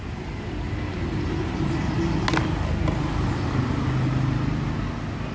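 Low, steady engine rumble of motor traffic, with one sharp click a little under two and a half seconds in.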